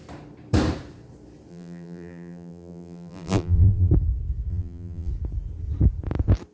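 Handling noise on a phone's microphone: low thumps, rubbing and knocks as the phone is picked up and moved about by hand, starting about three and a half seconds in. There is a brief knock about half a second in.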